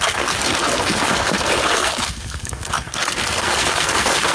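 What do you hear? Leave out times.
A small plastic toy vehicle being swished and scrubbed by hand in shallow pond water: splashing and sloshing.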